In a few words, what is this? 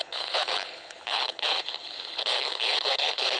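radio scanner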